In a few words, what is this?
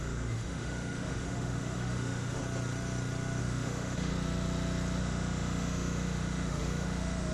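log splitter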